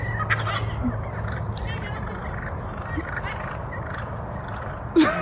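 Wild turkey toms gobbling, short rattling calls repeated several times. A sudden loud falling cry about five seconds in.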